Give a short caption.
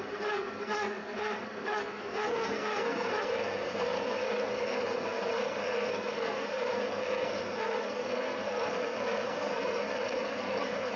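A 12 mm slot mill in a lathe's tailstock cutting through the bronze insert of a spinning cast-iron locomotive wheel, opening out the drilled crank-pin hole to correct the drill's wobble.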